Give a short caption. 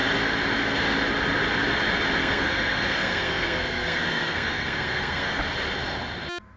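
Quad bike (ATV) engine running under way on a dirt track, its pitch drifting up and down a little with the throttle, with wind rush over the microphone.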